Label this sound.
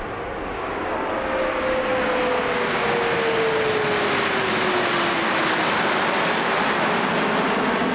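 jet aircraft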